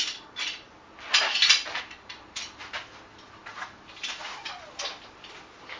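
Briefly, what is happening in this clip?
Irregular clattering of hard objects being handled: sharp clicks and knocks at no steady rhythm, with a few short scraping sounds.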